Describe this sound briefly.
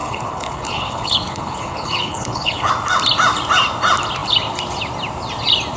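Small songbirds chirping on and off.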